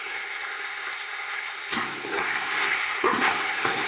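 Chicken pieces and spices frying in hot oil in a metal pot, a steady sizzle. About halfway through a metal skimmer spoon starts stirring them, knocking and scraping against the pot.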